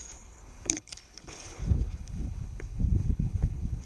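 A single sharp snip of hand secateurs cutting through a thin twig about a second in, followed by a low rumbling rustle of branches and handling close to the helmet-mounted camera over the last two seconds.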